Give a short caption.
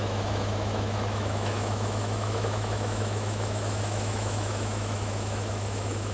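Peterson 5900E horizontal wood grinder running at work, a loud, steady low drone with a dense mechanical roar on top.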